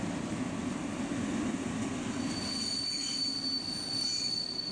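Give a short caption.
Train rolling slowly past behind DB class 212 and 216 diesel-hydraulic locomotives, their engines running with a steady low drone.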